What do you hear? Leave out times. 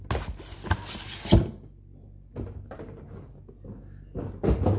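Cardboard graphics-card box being handled and opened: taps, clicks and rubs of hands on the packaging.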